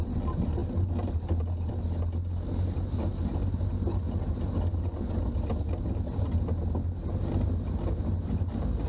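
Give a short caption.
Toyota BJ40's diesel engine running steadily under way, with a constant low rumble of engine and road noise.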